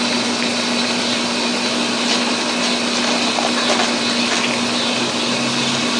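A steady hum over a faint even hiss, with a few soft ticks about three and a half to four and a half seconds in.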